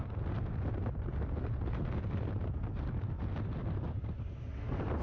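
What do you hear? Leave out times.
Wind buffeting the camera microphone over the deep, steady rumble of the Expedition Everest coaster train, a Vekoma steel roller coaster, running at speed along its track.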